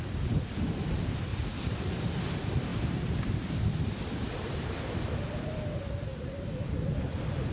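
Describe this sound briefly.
Strong wind buffeting the camera microphone: a loud, continuous low rumble.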